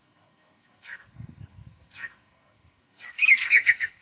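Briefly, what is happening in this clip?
Grey francolin calling: a few short single calls.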